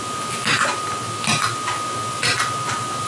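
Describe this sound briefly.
A pin being pushed through black paper.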